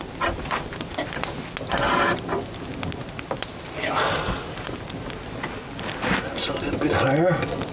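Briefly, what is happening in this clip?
Wood fire crackling in an open hearth, with scattered sharp clicks, and a few knocks as a metal pot is handled and set over the flames.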